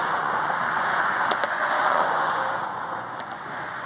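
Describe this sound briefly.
Road traffic on the roadway alongside.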